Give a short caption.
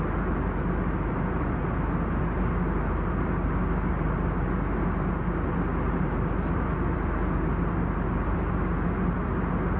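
Steady cabin noise of an Airbus A321neo in cruise: a constant rush of airflow over the fuselage with the low drone of its geared turbofan engines.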